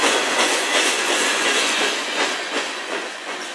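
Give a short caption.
Freight cars of a CN manifest train rolling past close by: a steady rumble and rattle of steel wheels on rail, with the clickety-clack of wheels over rail joints.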